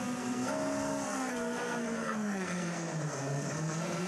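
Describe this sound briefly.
Rally cars driven hard, engines revving with pitch climbing and dropping through gear changes and lifts.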